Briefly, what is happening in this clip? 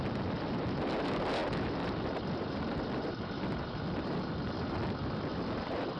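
Heavy wind buffeting on the microphone over the noise of a moving vehicle on the road.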